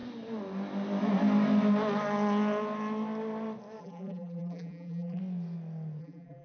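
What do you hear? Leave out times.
Racing hatchback's engine revving hard as it accelerates past at full throttle.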